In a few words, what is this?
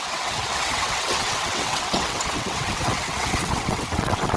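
rain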